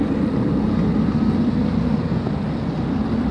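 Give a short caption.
Steady low rumble of an engine running, with no distinct knocks or other events.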